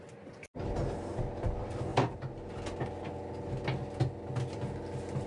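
A steady machine hum with light knocks and clicks from gloved hands handling mixing cups and tools over a boat's engine bed, the sharpest knock about two seconds in.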